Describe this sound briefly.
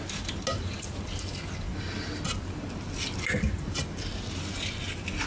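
A spoon scooping the flesh out of halved kiwis into a plastic blender beaker: faint scraping and soft squishing, with scattered light clicks and knocks.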